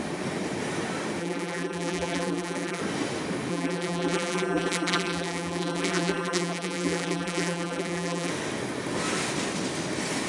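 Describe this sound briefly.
Freight train of tank cars rolling past at steady speed: a continuous rumble of steel wheels on rail.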